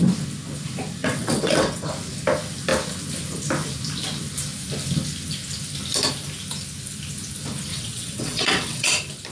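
Sliced onions sizzling in hot oil in a frying pan while a wooden spatula stirs them, giving scattered light scrapes and taps against the pan. Near the end come two sharp knocks on the cutting board as the utensils change hands.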